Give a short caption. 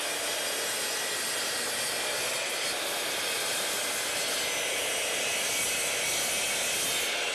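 Bosch GCM12SD 12-inch sliding miter saw running and cutting through wood while a shop vacuum draws the dust through its collection chute. The sound is steady and changes abruptly a few times along the way.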